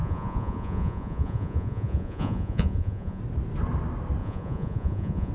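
Racquetball rally on an enclosed court: sharp smacks of the ball off racquets and walls, one near the start and two close together about two and a half seconds in, each ringing briefly in the court. A steady low rumble runs underneath.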